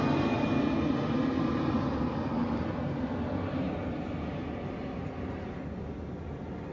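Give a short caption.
Airplane passing overhead.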